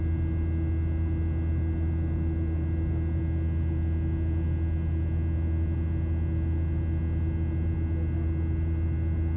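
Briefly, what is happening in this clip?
Cabin noise of a Boeing 737-800, its CFM56-7B engines and airflow heard from inside: a steady low drone with a few thin, steady whining tones above it.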